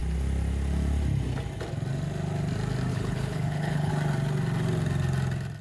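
Honda ATC 70 three-wheeler's small single-cylinder four-stroke engine running as it is ridden across grass, its pitch shifting about a second in. A short click sounds at the very start.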